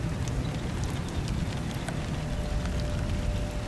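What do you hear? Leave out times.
Outdoor ambience after rain: steady low wind noise on the microphone with scattered ticks of drops.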